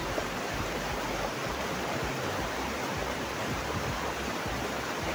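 Loud, steady rushing of a swollen, muddy mountain stream in flood, the water churning fast over rocks.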